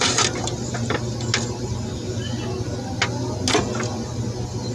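A few light clinks and taps of an open sardine can against a bowl as the sardines in sauce are emptied into it. The taps come at uneven intervals, the loudest a little before the end.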